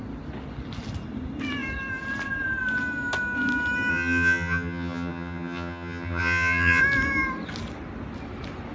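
A cat meowing loudly. One long, drawn-out meow begins about one and a half seconds in and lasts about three seconds, sinking a little in pitch. A shorter meow of just over a second follows about six and a half seconds in, with the tail end of another right at the start.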